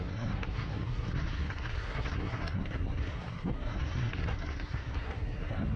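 Wind buffeting the camera's microphone over the noise of mountain bike tyres rolling fast on a dirt singletrack, with scattered clicks and rattles from the bike as it runs over roots and stones.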